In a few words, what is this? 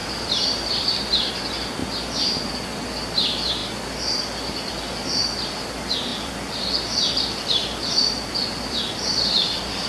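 bird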